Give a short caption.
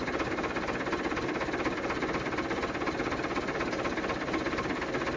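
Massey Ferguson 265 tractor's three-cylinder diesel engine idling steadily with an even hum.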